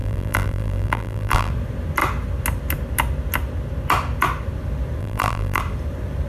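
A series of sharp, dry clicks, about a dozen at uneven spacing, some in quick pairs, over a faint room hum.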